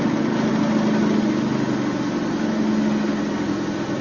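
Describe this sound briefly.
Front-loading washing machine running, its motor hum fading gradually.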